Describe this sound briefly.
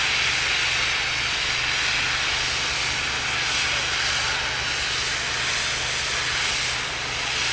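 A fire tender's engine runs steadily at a fixed pitch, driving its water pump.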